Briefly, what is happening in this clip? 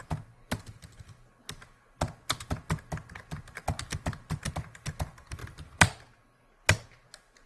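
Typing on a computer keyboard: quick runs of keystrokes broken by short pauses, with a few sharper single key strikes standing out.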